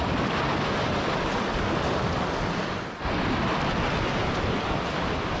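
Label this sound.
waves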